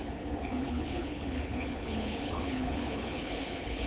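Fukuoka City Subway 1000N series train heard from inside the car while running: a steady rumble of wheels on rail, with the wavering tones of its inverter-driven traction motors.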